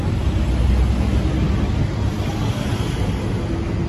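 Steady low rumble of background noise, changing abruptly to a brighter hiss near the end.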